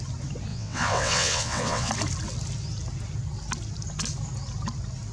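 Water splashing as young macaques swim in a pool, with a burst of splashing about a second in and a few sharp clicks later.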